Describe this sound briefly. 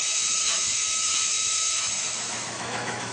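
Hand-held electric angle grinders fitted with wood-carving and sanding attachments running against wood, a steady high-pitched whine over a hiss of abrading.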